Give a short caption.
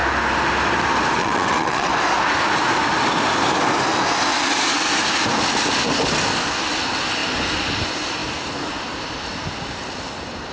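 A heavy vehicle driving past.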